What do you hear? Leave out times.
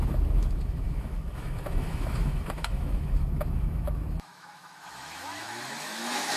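Loud engine and drivetrain rumble inside an off-road 4x4 driving through mud, with sharp knocks of mud and debris hitting the windshield.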